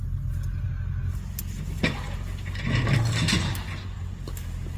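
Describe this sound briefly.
A steady low motor rumble, like a vehicle engine running.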